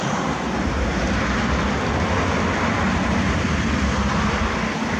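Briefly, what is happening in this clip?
Road traffic: cars and buses passing on a multi-lane road, a steady rumble of engines and tyres.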